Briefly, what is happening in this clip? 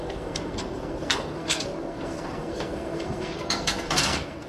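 Metal headlock feeding fence rattling and clanking as dairy cows move their heads through it while eating, with irregular sharp knocks over a steady low hum.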